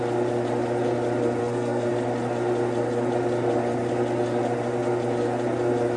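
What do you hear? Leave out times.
Grizzly G9972Z metal lathe running steadily for thread cutting.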